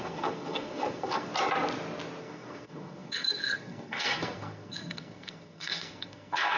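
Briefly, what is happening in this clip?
Socket ratchet clicking in quick runs, with steel parts clinking, as a motorcycle's front wheel, brakes and mudguard are unbolted.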